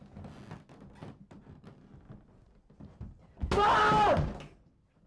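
A young man's loud anguished scream, lasting about a second, about three and a half seconds in. Before it come faint scattered knocks and taps.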